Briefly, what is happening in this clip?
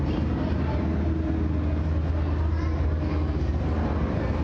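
A steady low hum runs under indistinct voices of people nearby, with no clear words.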